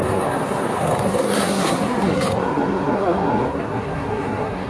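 Steady road traffic noise, with a few brief clicks about one and a half to two and a half seconds in.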